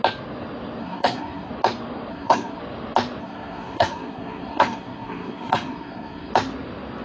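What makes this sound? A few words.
chisel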